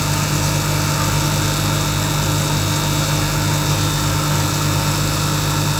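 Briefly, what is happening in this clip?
Aquarium air pump humming steadily, with a constant hiss.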